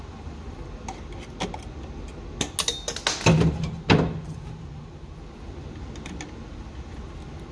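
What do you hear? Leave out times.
Stiff copper wires being handled and pushed into place inside a plastic electrical box: scattered clicks, scrapes and light knocks.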